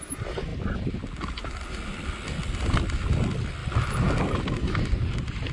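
Mountain bike riding over a rough, bumpy grass track: a steady rumble of tyres and wind on the microphone, with scattered rattles and clicks from the bike over the bumps.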